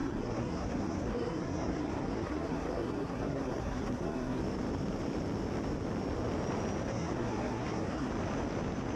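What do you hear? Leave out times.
Gas turbine of a 23-foot Outlaw Eagle racing jet boat running at speed, heard from inside the cockpit: a loud steady rush of engine, water and wind, with a high turbine whine that dips and recovers several times.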